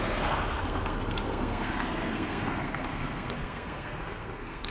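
Zip-line pulley trolley running along a steel cable, a steady rolling whir with a few sharp metal clicks. It drops off suddenly after a sharp click near the end.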